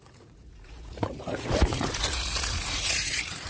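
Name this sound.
plastic wrapping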